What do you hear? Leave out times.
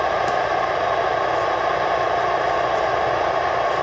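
Johnson CB radio receiver putting out a steady hiss of static, with no station coming through on the channel.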